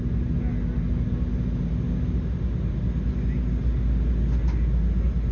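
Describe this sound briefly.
Cabin noise of an Embraer E190 airliner in flight, heard from a window seat beside the wing: a steady low roar of airflow and its General Electric CF34 turbofan engines.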